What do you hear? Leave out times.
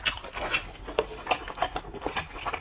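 Close-miked eating sounds: wet chewing, lip smacking and slurping as pieces of spicy seafood in chili oil are bitten off skewers, with several louder bursts.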